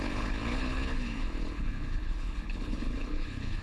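Honda CRF250L's single-cylinder four-stroke engine revving as the bike accelerates along a rocky trail, rising in pitch over the first second or so and then settling, with steady wind rush on the helmet microphone.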